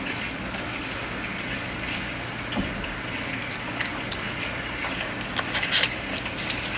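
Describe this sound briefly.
A cat licking and chewing a piece of steak.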